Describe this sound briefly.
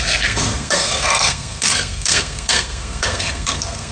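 Chopped garlic sizzling in hot oil in a steel wok, stirred with a metal wok spatula that clicks and scrapes against the pan.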